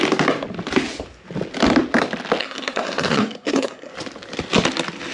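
Duct tape crinkling and tearing as it is peeled off a taped-up styrofoam ice chest, with the styrofoam crunching and scraping as the chest is pried open: a run of irregular rustles and sharp crackles.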